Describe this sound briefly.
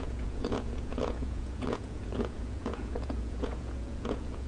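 Biting into and chewing frozen chocolate-coated ice cream bars.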